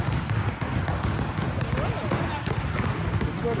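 Several basketballs being dribbled at once on a gym floor, sharp bounces coming quickly and unevenly as they overlap.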